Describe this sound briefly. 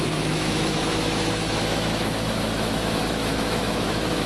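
Tractor-driven multicrop thresher running steadily while threshing wheat: a dense, loud machine din over a steady engine hum.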